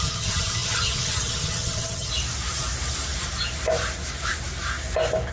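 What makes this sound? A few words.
paper towel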